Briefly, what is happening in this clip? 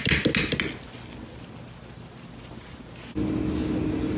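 A metal fork beats egg yolk in a small glass bowl.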